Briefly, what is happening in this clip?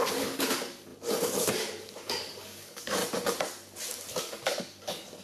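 A large cardboard box being handled on a table-tennis table: rustling and scraping of the cardboard with irregular knocks against the tabletop. The contact noise comes through a microphone lying on the same table.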